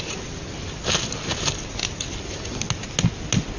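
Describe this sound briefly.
A rock hammering a metal hook tent stake into stony ground.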